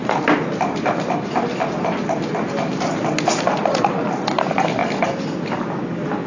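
Backgammon dice rattling in a dice cup, about four clicks a second, then thrown onto the board with a few sharp clicks about three and a half to four and a half seconds in.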